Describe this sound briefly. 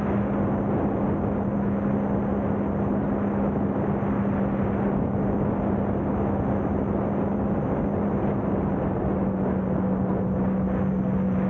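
Sea-Doo personal watercraft running at a steady cruising speed: the engine and jet pump give a constant drone, over the rush of water spraying off the hull.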